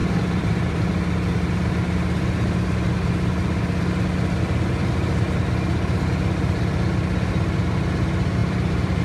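Boat engine running steadily, heard from on board with a constant low hum that does not change.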